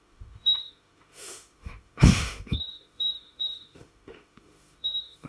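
Toy cash register beeping as its number keys are pressed: about six short high beeps at irregular intervals, one per key press. A brief loud rush of noise comes about two seconds in.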